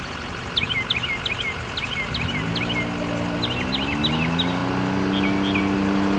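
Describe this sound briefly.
Saab 2000's twin Rolls-Royce AE 2100A turboprops on landing.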